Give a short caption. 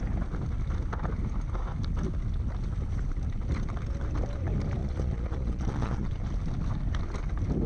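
Mountain bike rolling down a loose, rocky trail: tyres crunching over stones and the bike rattling, with wind buffeting the camera microphone.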